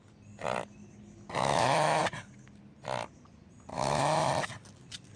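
Beagle reverse sneezing: two long, loud pulls of air through the nose, each led by a short one, coming a little over two seconds apart. It is a harmless spasm.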